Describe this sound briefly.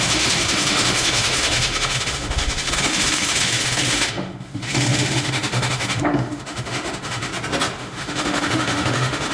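Wood being sanded with an abrasive disc, a steady rasping rub along the wooden stock of a homemade slingshot gun.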